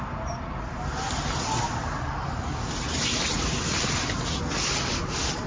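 Rustling and rubbing of clothing and a hand moving over the leather rear seat inside a car cabin, irregular and more frequent from about halfway through, over a steady low rumble.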